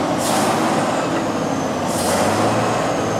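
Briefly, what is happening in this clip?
Tatra 815 8x8 truck's diesel engine running under load as the truck crawls through mud.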